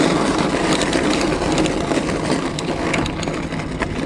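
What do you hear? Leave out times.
Bicycle riding noise heard from a chest-mounted camera: tyres rolling over the path, with frequent small rattles and knocks from the bike and a low rumble.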